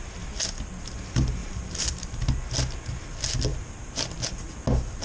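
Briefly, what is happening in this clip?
Plastic pieces of a MoYu Meilong 10x10x10 Rubik's cube clicking and rubbing as its slices are turned one-handed while the centers are built.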